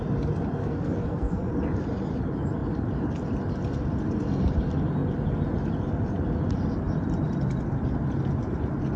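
Mute swans pecking seed off a rock, faint clicks of their bills on the stone over a steady low background rumble.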